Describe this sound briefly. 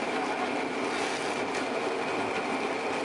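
Biscuit production line machinery and conveyor running steadily.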